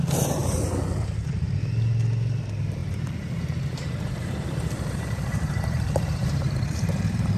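Ducati motorcycle engine running under way, swelling slightly about one and a half seconds in, with a brief rush of noise under half a second in.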